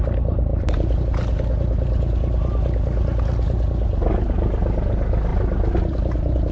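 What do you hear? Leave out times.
Fishing boat's engine running steadily at low revs, a constant low drone, with a few light clicks and knocks over it.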